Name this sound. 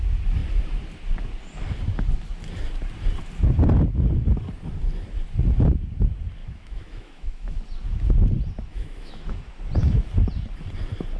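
bird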